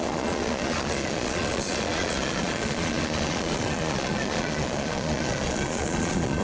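Last cars of a freight train rolling past: a steady rumble and clatter of steel wheels on the rails, with a faint high-pitched wheel squeal.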